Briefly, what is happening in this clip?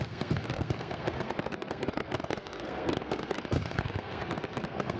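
Fireworks display with a dense, continuous stream of rapid cracks, pops and bangs from bursting shells and crackling stars.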